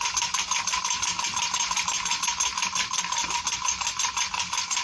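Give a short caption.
Spray gun with thinners in its cup being shaken hard to flush it clean, its parts and the liquid rattling. A few loose clunks come first.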